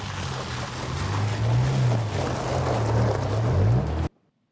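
Toyota Tacoma pickup driving hard on a dirt track: the engine revs rise and fall over loud tyre and gravel noise. The sound cuts off suddenly near the end.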